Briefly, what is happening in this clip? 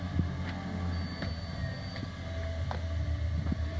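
Engine running steadily with a low hum, with a few sharp knocks of handling on top.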